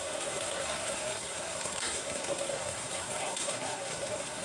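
Eggs frying on a flat steel griddle with a steady sizzle, and a metal spatula scraping the griddle with a few sharp clinks. A steady hum runs underneath.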